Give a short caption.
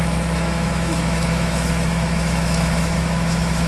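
Rice combine harvester running steadily as it cuts the crop: a pretty noisy, unbroken engine drone with a strong steady hum.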